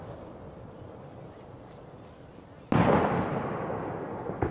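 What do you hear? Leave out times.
Aerial fireworks shells bursting. The rumble of an earlier burst fades away.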